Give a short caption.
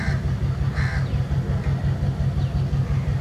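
Broad-gauge diesel locomotive engine running with a steady low throb as it slowly approaches.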